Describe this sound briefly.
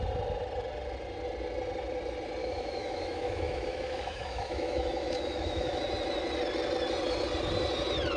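Motor and gearbox of a 1/12-scale Cross RC KrAZ-260 6x6 radio-controlled truck running as it drives, a steady whine whose higher tones rise and fall with the throttle.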